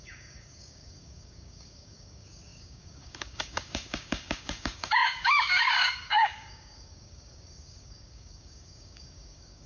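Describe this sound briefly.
A red junglefowl rooster beats its wings in a quick run of about a dozen flaps.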